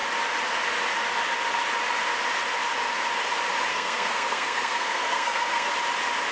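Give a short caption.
Sapporo Municipal Subway Type 9000 train (Hitachi IGBT-VVVF control) running between stations at steady speed on its rubber tyres.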